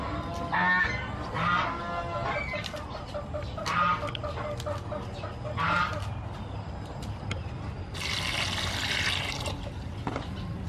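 Poultry calling: a few short honking, clucking calls, the loudest about a second in. Around eight and a half seconds in comes a rustling hiss lasting about a second, and near the end a few light clicks.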